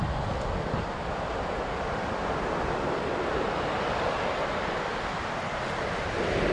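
Surf washing onto a sandy beach, with wind buffeting the microphone as a low rumble. The wash swells louder near the end.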